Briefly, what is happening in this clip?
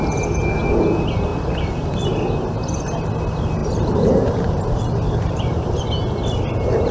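Outdoor ambience.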